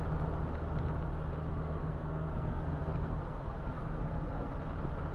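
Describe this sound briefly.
Roadster driving on an open road, heard from inside the cabin: a steady low engine hum over tyre and wind rush.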